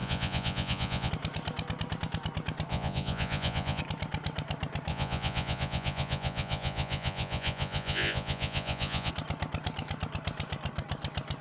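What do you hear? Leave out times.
Kubota ZT180 single-cylinder diesel engine running with a rapid, even exhaust beat.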